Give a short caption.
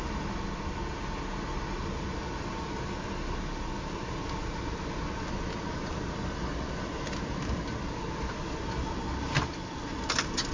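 Truck's diesel engine running at low speed, a steady low rumble heard from inside the cab.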